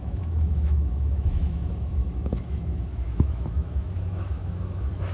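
Plastic radiator cooling fan assembly being worked loose and pulled up, knocking sharply twice about two and a half and three and a half seconds in, over a steady low rumble.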